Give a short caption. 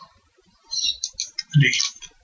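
Computer mouse button clicks: a few scattered clicks.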